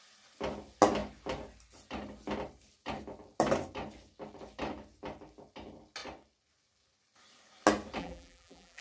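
Metal spatula scraping and knocking against a metal kadai as wet grated carrot is stirred: a quick run of scrapes and taps, a short pause, then a few more near the end.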